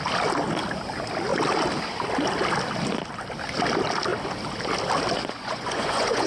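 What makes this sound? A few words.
wading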